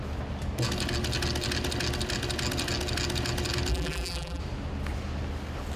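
Sailrite 111 walking-foot sewing machine stitching a seam through upholstery fabric for about three seconds: it starts suddenly about a second in, a steady motor hum under a fast, even clatter of needle strokes, then stops and a high motor whine fades away.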